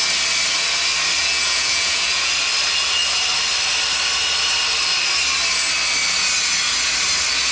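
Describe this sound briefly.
Circular saw in a Triton Workcentre saw table ripping along an old hardwood fence paling, the motor's whine running under the rasp of the blade in the wood.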